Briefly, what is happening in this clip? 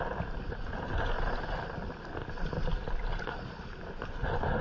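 Stand-up paddle strokes.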